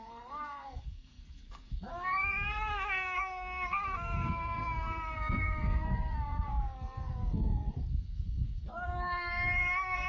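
Tabby cat yowling: long, drawn-out caterwauling calls, the longest lasting about six seconds. The last call cuts off abruptly near the end.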